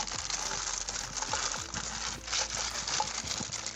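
Clear plastic zip-lock bag crinkling irregularly as it is handled.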